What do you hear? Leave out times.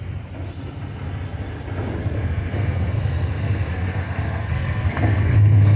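Diesel locomotives of an approaching freight train, a low rumble that grows steadily louder as the train draws nearer.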